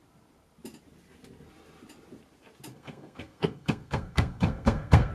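Hand jab saw sawing through ceiling drywall to cut out a can-light hole: a few faint scrapes at first, then quick back-and-forth strokes, about four a second, growing louder from about three seconds in.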